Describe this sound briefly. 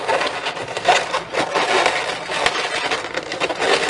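Inflated latex modelling balloons squeaking and creaking against each other and under the fingers as a round balloon is pushed in between the white and orange balloons, an irregular rubbing crackle that runs on without a break.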